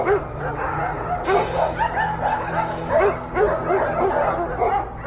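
Several dogs barking over one another again and again, their barks at different pitches.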